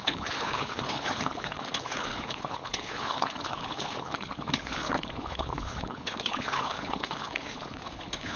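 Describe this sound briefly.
Chicken curry bubbling at a boil in a karahi over a wood fire, with a ladle stirring and swishing through the thick gravy a few times.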